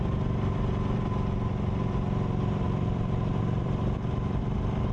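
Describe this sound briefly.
2008 Harley-Davidson Night Rod Special's liquid-cooled Revolution V-twin running steadily at a road cruise, heard close up from beside the rear footpeg.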